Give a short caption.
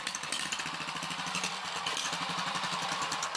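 BSA B40 trials bike's single-cylinder four-stroke engine being kick-started.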